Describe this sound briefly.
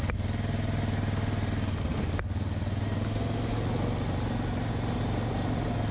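Yamaha ATV engine running as the quad is ridden along a trail, its pitch rising and falling as the rider speeds up and eases off. The sound changes abruptly several times.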